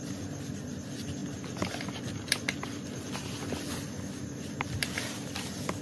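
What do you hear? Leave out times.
Steady background noise with a low hum, broken by a scattering of light clicks and taps.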